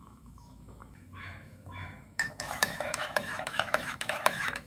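Metal spoon clinking rapidly against a ceramic mug while stirring a hot drink. It is faint at first, then turns loud and dense about two and a half seconds in.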